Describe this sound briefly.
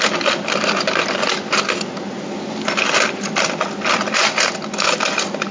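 Plastic Lego bricks clicking and clattering as they are handled and pressed together.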